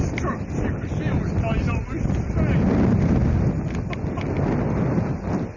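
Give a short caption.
Wind buffeting a camcorder microphone, a loud uneven rumble, with indistinct voices of people standing nearby underneath it.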